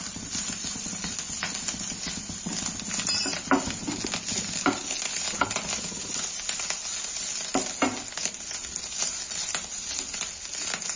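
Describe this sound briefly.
Chopped onion, grated coconut and chillies sizzling in oil in a nonstick frying pan, stirred with a wooden spatula that scrapes and taps against the pan.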